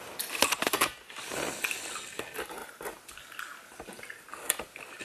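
A person chewing a jelly bean close to the microphone, with irregular wet mouth clicks and smacks, the sharpest about half a second in.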